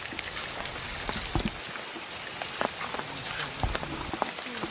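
Light rain on a pond's surface: a steady hiss dotted with many small drips and plops.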